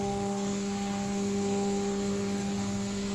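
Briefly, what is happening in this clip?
Steady electric hum of the running motors and machinery of a feed pellet production line: a low tone with a few higher tones above it, holding level with no breaks.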